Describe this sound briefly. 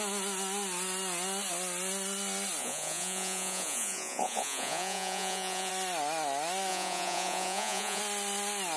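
STIHL MS 500i fuel-injected two-stroke chainsaw running at high revs as it cuts into the base of a fir trunk.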